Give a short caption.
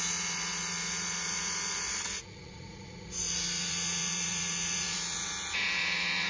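Electric motor spinning a buffing wheel, with a steady hum under a hissing rush as the steel of needle-nose pliers is pressed against the wheel.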